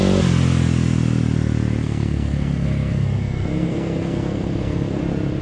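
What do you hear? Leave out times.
Motorcycle engines running at low revs.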